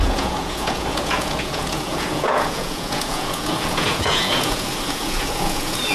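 Egg whites sizzling in a frying pan, with a sharp knock about two seconds in and a lighter one about four seconds in.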